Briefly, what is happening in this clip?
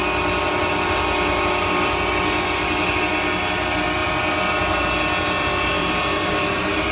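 CNC router spindle running and cutting printed sign sheet: a steady high whine with cutting hiss over it, shifting a little in pitch now and then as the head moves.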